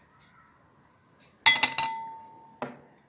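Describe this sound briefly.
Glassware clinking as a glass plate is lifted off a glass bowl and set down: a light knock.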